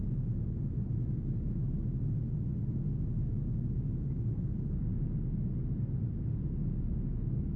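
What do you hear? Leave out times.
Steady low drone of a jet airliner in flight, engine and airflow noise heard inside the passenger cabin.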